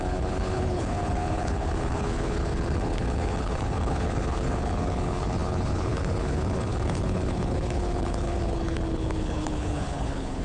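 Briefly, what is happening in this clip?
Yamaha R15 V4's 155 cc single-cylinder engine accelerating hard.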